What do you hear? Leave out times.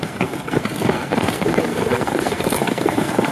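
Footsteps of a group of runners on a dirt track.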